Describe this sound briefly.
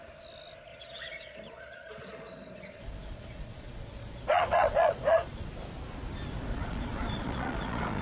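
Horses whinnying several times.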